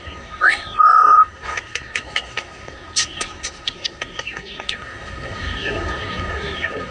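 Small birds chirping over and over, with a short, loud whistle that rises and then holds one note about half a second in. Sharp clicks and rustles come through the middle.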